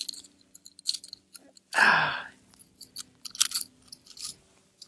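Light clicks and crackles of a freshly landed largemouth bass being handled close to the microphone, with one loud breathy exhale, falling in pitch, about two seconds in.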